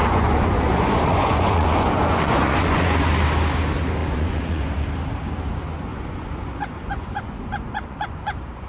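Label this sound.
woodpecker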